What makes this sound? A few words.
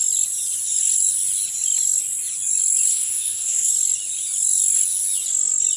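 insects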